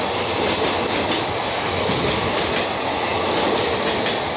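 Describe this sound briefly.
Indian Railways express train hauled by a WAP-4 electric locomotive passing through at speed.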